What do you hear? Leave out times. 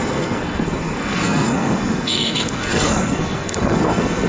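Wind rushing over the microphone of a camera riding on a moving bicycle, a steady noisy roar.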